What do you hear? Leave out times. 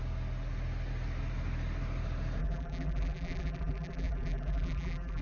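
Scania S tractor unit's engine idling steadily, an even low drone.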